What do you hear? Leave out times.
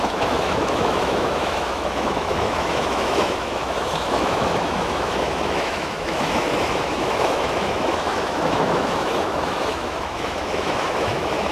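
Sea waves washing against a concrete tetrapod breakwater, with wind on the microphone; the wash rises and falls in level.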